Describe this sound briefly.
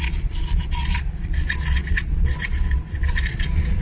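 Toothbrush scrubbing carbon deposits from the inside of a wet Mitsubishi Montero Sport EGR pipe.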